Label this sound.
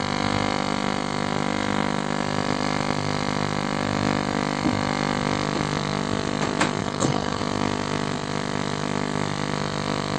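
ultrasonic cleaner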